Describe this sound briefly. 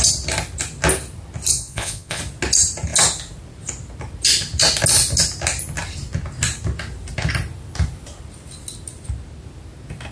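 Hands handling an opened laptop's metal chassis and small plastic parts: irregular clicks, taps and scrapes, spread through the whole stretch, with a faint steady hum beneath.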